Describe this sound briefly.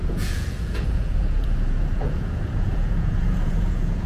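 Steady low rumble of heavy city road traffic.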